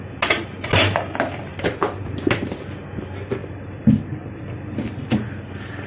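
Kitchen utensils and steel dishes clinking and knocking: a cluster of sharp clacks about half a second in, then lighter taps and clinks every second or so.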